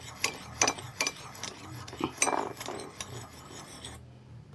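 Metal spoon clinking and scraping against a ceramic bowl while stirring vanilla powder into a little water: irregular sharp clinks that stop about four seconds in.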